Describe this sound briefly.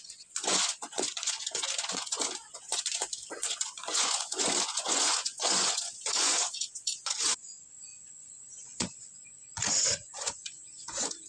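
Hands working a crumbly urad dal paste and dabbing small lumps of it onto a woven bamboo tray.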